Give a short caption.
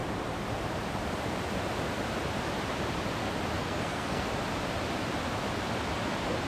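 Loud, steady rush of a mountain creek cascading over rocks and small waterfalls.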